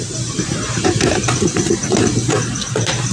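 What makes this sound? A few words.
plastic handling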